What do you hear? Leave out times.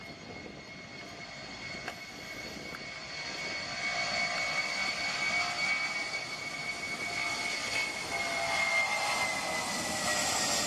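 Boeing 747-400 freighter's four turbofan engines at takeoff thrust during the takeoff roll and climb-out: a whine over a rumble that grows loud as the jet passes.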